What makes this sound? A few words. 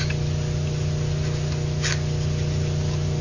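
lathe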